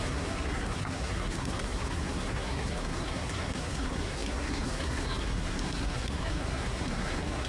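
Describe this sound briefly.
Shallow rocky stream rushing over boulders in a small cascade: a steady flow with scattered small splashes.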